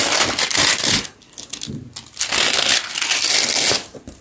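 Thin metallic transfer foil crinkling as the sheet is pressed down and handled over a sticky foil-art picture, in two stretches of rustling with a short pause between.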